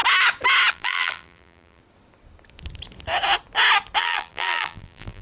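Cockatoo screeching: a run of short, harsh calls at the start, a pause, then another run of about four calls around three seconds in.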